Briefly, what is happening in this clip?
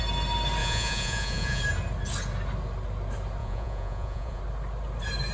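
Small diesel locomotive and coach rounding a curve, the wheel flanges squealing against the rail in several high, ringing tones that come and go over the train's low running noise.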